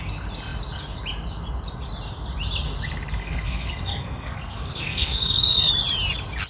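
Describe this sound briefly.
Birds chirping: many short, overlapping calls continue throughout.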